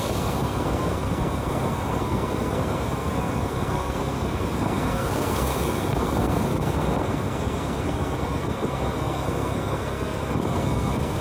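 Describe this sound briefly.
Riding a motorcycle on the road: steady engine, wind and road noise, with a few brief louder swells.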